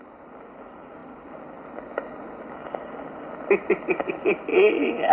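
Low film-soundtrack hiss. About three and a half seconds in, a person's voice makes a quick run of short pitched sounds, about four a second, then near the end a louder, higher, wavering whine-like vocal sound.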